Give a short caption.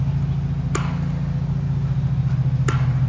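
Hammer blows on wooden fence posts as wire fencing is fastened to them.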